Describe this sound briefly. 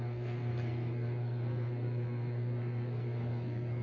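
Steady low mechanical hum of a running machine in a workshop, with a couple of faint light clicks.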